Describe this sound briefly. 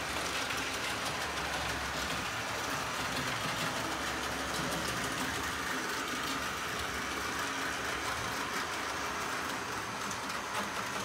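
Model BLS RBDe 4/4 multiple-unit train by mtr running along the layout track: a steady whirr of its small electric motor and wheels on the rails, with light clicks over the rail joints.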